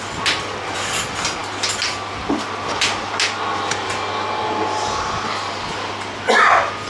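Playing cards being handled on a playmat: a few light clicks and taps over a steady room hum, with one short loud burst about six and a half seconds in.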